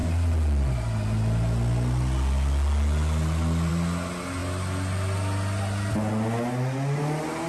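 Honda K20 inline-four engine in a Civic EG running under load on a chassis dyno. It holds steady revs, drops back about four seconds in, then climbs steadily in revs from about five and a half seconds in.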